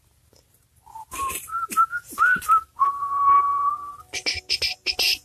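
A man whistling a few short notes and then holding one long, steady note, followed by a quick run of short scratchy rustles near the end as the felt damping mat is handled.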